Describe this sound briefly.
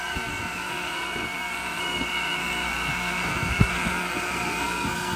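Refrigeration condensing unit running, its compressor sounding torn up.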